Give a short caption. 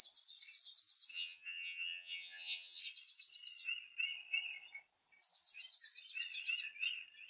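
Songbird singing.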